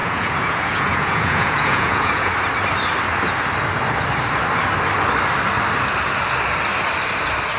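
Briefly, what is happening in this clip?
Outdoor ambience: a steady hiss with birds chirping.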